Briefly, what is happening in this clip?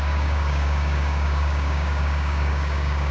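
Komatsu D60P bulldozer's diesel engine running with a steady, unchanging low drone, a faint thin high whine riding above it.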